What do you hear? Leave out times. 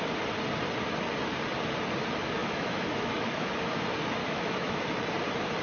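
Steady rush of a fast-flowing stream over rocks, loud and unchanging.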